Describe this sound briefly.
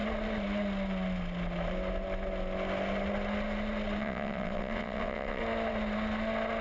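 Toyota MR2's four-cylinder engine driven hard through an autocross course, its note climbing and dropping in pitch again and again as the throttle is worked around the cones.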